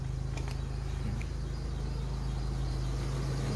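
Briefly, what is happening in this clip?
1995 Daihatsu Feroza's four-cylinder petrol engine idling steadily.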